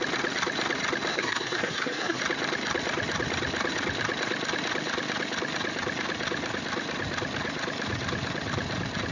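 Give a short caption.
Small vintage stationary engines running: a Ruston & Hornsby ZPR 2 hp engine with a fast, even beat, its flywheels turning.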